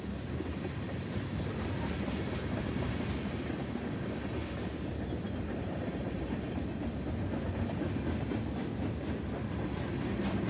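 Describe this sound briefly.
Manifest freight train's covered hopper and tank cars rolling past close by: a steady rumble of steel wheels on rail with rapid, continuous clicking as the wheels pass over the rail joints.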